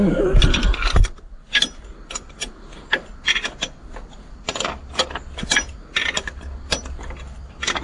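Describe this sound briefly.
Steel combination wrench clicking and clinking against hex bolt heads as the bolts of an Allis-Chalmers D17 Diesel's belt pulley are wrenched in by hand.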